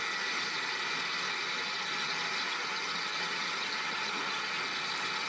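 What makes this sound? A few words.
steam locomotive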